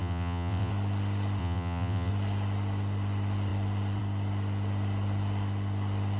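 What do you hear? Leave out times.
Hot air rework station blowing hot air onto a chip to melt its solder for removal: a steady electric hum with an even airflow hiss that holds unchanged throughout.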